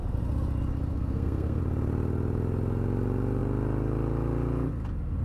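Harley-Davidson Street Glide's Milwaukee-Eight V-twin engine accelerating, its pitch rising steadily through a gear. About five seconds in it breaks off briefly for a gear change, then climbs again from a lower pitch.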